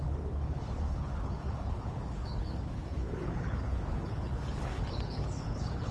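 Outdoor ambience: a steady low rumble with a few short bird chirps, one about two and a half seconds in and a cluster near the end.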